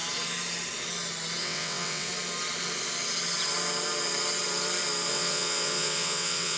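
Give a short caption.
F450 quadcopter's four brushless motors and propellers whining in flight.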